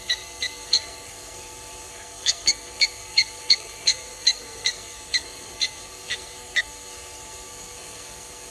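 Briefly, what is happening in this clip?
Blacksmith lapwings giving their metallic, clinking alarm calls at an African harrier hawk.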